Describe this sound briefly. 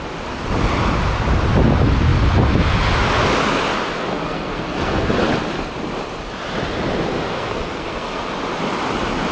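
Small surf breaking and washing up the sand, with wind buffeting the microphone.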